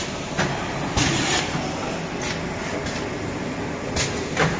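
Fully automatic dry offset printing machine for plastic paint pails running: a steady mechanical rumble broken by short sharp hisses about every half second to a second.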